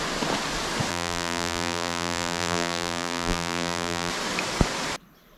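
Steady, even rushing noise with a few faint clicks, cutting off abruptly about four and a half seconds in to near silence.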